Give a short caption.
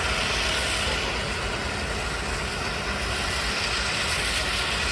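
Steady rushing noise from a Bucyrus-Erie 50-B steam shovel's firebox and stack under a hard draft, the stack throwing sparks, rising and falling gently with no clear exhaust beat.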